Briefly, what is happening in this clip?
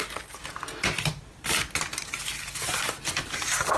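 Scissors cutting through a sheet of painted paper: long runs of quick snips, pausing briefly a couple of times, with the paper crinkling as it is turned.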